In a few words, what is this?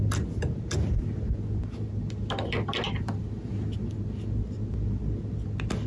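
slime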